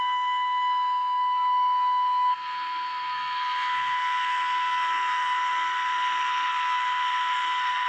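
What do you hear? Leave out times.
Steady 1 kHz test tone over hiss from a 1967 Zenith Royal 51 transistor radio's speaker. This is the signal generator's 455 kHz AM-modulated test signal coming through the IF stage while the IF transformers are being aligned.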